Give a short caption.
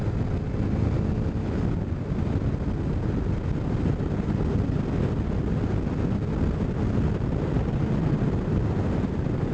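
Motorcycle engine running at road speed, mixed with heavy wind rush on the microphone.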